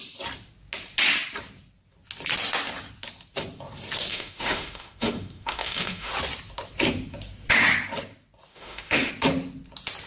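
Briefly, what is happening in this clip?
Hands squeezing, pressing and folding a crunchy slime, giving irregular crackling and popping sounds.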